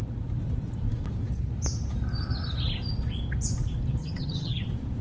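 Bird calls: twice, a short high note followed by a quick series of falling chirps, over a steady low rumble.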